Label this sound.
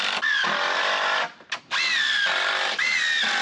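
power drill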